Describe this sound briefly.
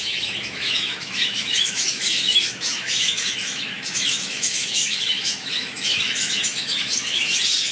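A colony of budgerigars chattering and chirping continuously, many birds calling over one another.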